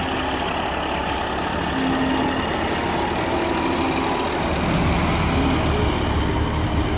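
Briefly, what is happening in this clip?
John Deere tractor's diesel engine running steadily under load while pulling a Lemken reversible plough through the soil.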